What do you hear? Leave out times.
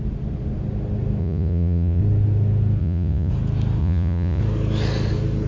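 Lawn-mowing engine running steadily, heard as a low even hum.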